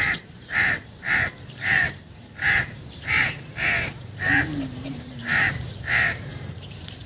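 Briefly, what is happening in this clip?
Crows cawing over and over.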